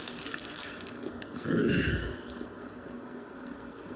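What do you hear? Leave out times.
Foil trading-card pack wrappers crinkling and cards being handled and shuffled, a run of small crackles.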